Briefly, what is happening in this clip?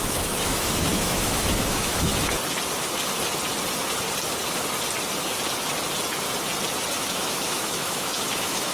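Heavy rain falling on leaves and surfaces: a steady, dense hiss.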